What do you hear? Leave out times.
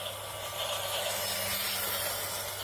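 Toy train set's model diesel locomotive and wagons running on plastic track.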